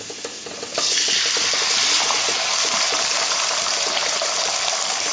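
Garlic and curry leaves crackling in hot oil in a stainless steel kadai; about half a second in, beaten eggs are poured in and the pan breaks into a loud, steady sizzle as the egg hits the hot oil.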